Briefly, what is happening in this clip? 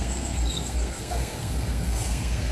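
Large coach buses' diesel engines running close by as they pull in, with motorbikes passing.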